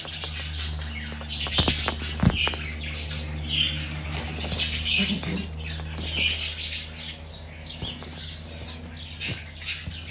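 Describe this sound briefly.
A flock of budgerigars chattering.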